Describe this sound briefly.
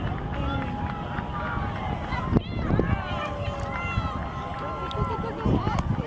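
Distant, drawn-out calls and shouts of players and spectators at an outdoor youth soccer game, over a steady low rumble of wind on the microphone.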